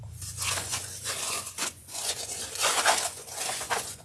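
Wired Christmas ribbon rustling and crinkling in irregular bursts as hands fold loops and press them into a bow, loudest about three seconds in.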